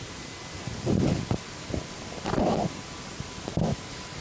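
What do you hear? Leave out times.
Handling noise from a handheld phone: irregular knocks and rubbing on the microphone over a faint background hum inside a subway car.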